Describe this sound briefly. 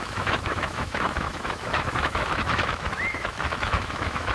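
Motorboat running at speed, with wind buffeting the microphone and the rush of spray from the wake.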